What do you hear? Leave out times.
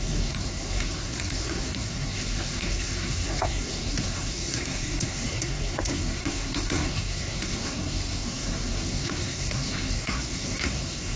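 A metal spoon stirring a thick sauce of mayonnaise, ketchup and mustard in a ceramic plate.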